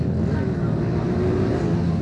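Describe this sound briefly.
Motocross dirt bike engines running and revving around the track, their pitch rising and falling, mixed with crowd voices and chatter throughout.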